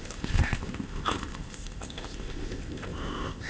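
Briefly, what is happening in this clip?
Handling noise around a CPR training manikin.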